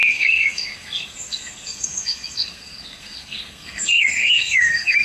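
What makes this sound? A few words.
bird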